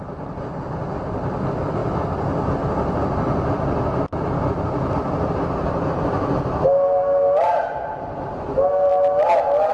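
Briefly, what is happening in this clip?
Geared logging steam locomotive's chime whistle blowing two long blasts, several notes sounding together, with a short break between them.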